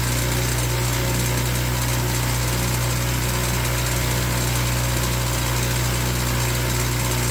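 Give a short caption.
Boat engine running at a steady speed, an even drone that holds one pitch without revving up or down.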